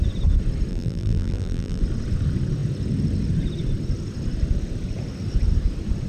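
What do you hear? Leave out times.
Wind rumbling and buffeting on the microphone, with three faint, short high chirps spread through it.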